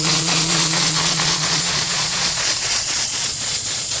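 A chakapa leaf-bundle rattle shaken in a steady swishing rhythm, about four to five shakes a second, under a man's voice holding the final note of an icaro, which fades out a little past halfway.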